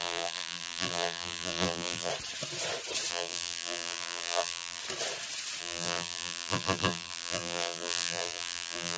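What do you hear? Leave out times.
Green figs and potato pieces frying in spices in an aluminium kadai, stirred with a metal spatula: a steady sizzle with repeated scrapes and knocks of the spatula against the pan.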